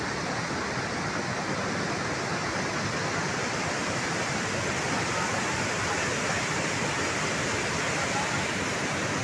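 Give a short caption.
Steady rushing of flood-swollen stream water, an even, unbroken noise throughout.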